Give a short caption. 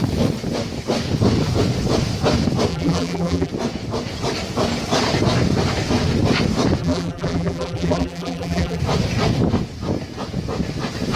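BR Standard Class 4MT 4-6-0 steam locomotive No. 75078 passing under steam.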